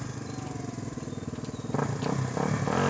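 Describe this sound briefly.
Yamaha Raptor 350 ATV's single-cylinder four-stroke engine revving and easing off as the quad rides around.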